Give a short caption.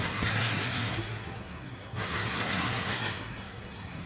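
Intermodal freight train of trailers on flatcars passing close by: steel wheels rumbling and hissing on the rails.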